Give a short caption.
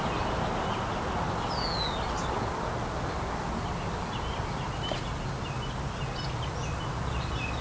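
Outdoor ambience.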